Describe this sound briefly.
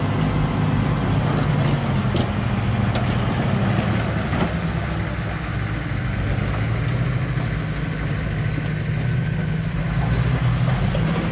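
Heavy diesel earthmoving equipment running, a steady low engine drone.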